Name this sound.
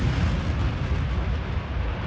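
jet aircraft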